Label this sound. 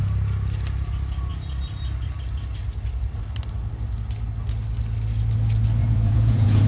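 engine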